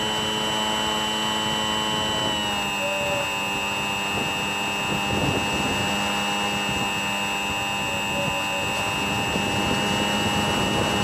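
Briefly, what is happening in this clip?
Bixler 3 RC plane's electric brushless motor and propeller whining steadily in flight, with wind noise over the airframe.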